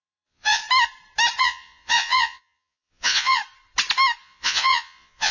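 High-pitched squeaky calls, short and pitched, repeated in a rhythm: two groups of three, then a faster, denser run near the end.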